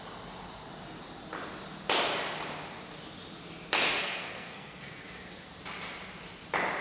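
Sharp knocks and clacks from a hand-worked drawing machine with a long wooden pole and frames: three loud ones about two seconds apart, with softer ones between. Each knock rings on with a room echo.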